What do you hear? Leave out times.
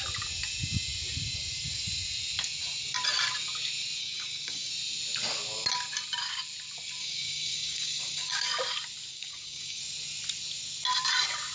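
Steel ladle clinking against a pressure cooker and bowl as boiled beef tripe and broth are scooped out.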